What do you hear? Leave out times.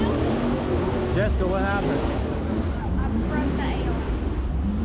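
Side-by-side (UTV) engine idling steadily under people talking.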